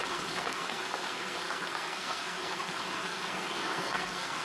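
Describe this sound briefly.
A vehicle under way.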